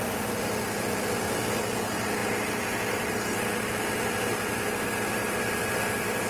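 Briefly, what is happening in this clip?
Kohler diesel generator set running steadily, its John Deere 4045 four-cylinder turbo-diesel engine held at a constant 1800 rpm with an even low hum.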